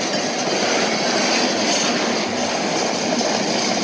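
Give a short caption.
Freight train cars rolling past close by, a steady noise of steel wheels running on the rails.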